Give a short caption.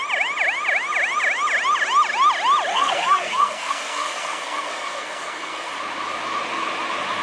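E-One fire apparatus passing with emergency sirens: slow rising-and-falling wails.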